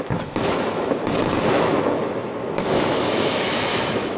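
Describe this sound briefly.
Fireworks display in a continuous barrage: many sharp bangs over a dense crackling.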